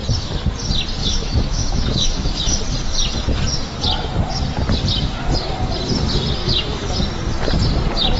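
Small birds chirping continuously: many short, high, quickly falling calls, several a second, over low uneven knocks.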